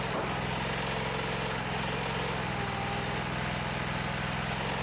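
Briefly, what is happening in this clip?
Engine of a hydraulic stone splitter running steadily at idle, with a constant, even drone.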